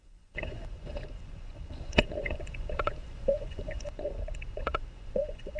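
Water heard through a submerged camera: a muffled low rumble with bubbles gurgling, short pitched blips and scattered clicks, setting in about half a second in.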